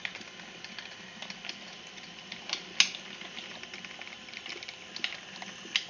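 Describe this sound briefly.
Model railway train, a G5 tank locomotive with three coaches, running through pointwork.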